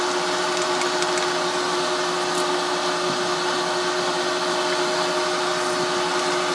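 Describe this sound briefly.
A small electric motor running with a steady, unchanging hum, two held tones over a soft hiss. A few faint scrapes sound on top.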